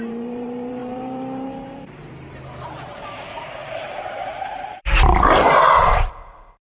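A car engine accelerating away, its pitch rising slowly over about three seconds and then fading. Near the end a sudden, very loud, harsh burst lasts about a second and cuts off abruptly.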